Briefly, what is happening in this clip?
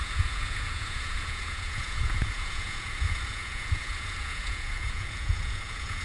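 Waterfall rushing steadily over rock, with irregular low rumbles and knocks on the microphone as the camera moves.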